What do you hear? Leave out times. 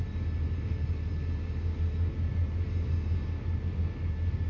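Container freight train's wagons rolling past with a steady low rumble of wheels on rail.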